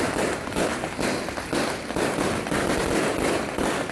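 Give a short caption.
Strings of firecrackers going off.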